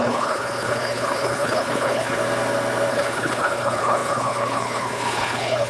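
Spindle motor and drive of a Supermax YCM-16VS knee mill running forward in high gear, on a machine with a spindle gearing/timing-belt fault. A whine rises as it comes up to speed, holds steady over a dense mechanical noise, then falls in pitch near the end as the spindle winds down.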